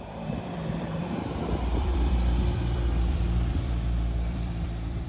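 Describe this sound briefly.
Engines of two classic sports cars rolling slowly past at low revs. First a mid-engined Ferrari.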